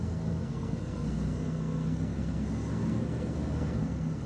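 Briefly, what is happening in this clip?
Cabin noise of a LiAZ-5292.22 low-floor city bus under way: the diesel engine's drone and the road rumble, with the engine pitch rising and falling as the bus speeds up and slows. A few short sharp clicks sound over it.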